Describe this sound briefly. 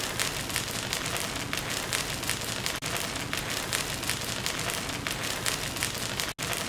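Semolina batter cooking in a lightly oiled nonstick pan over a gas flame: a soft, steady sizzle with many small crackles and pops.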